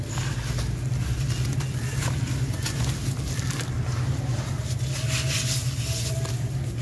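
Dry chunks of sand-cement and dirt crushed by hand, with scattered crunches, and loose grit trickling and pouring down onto a heap in a tub, the hiss of falling grit strongest in the second half. Under it runs a steady low rumble.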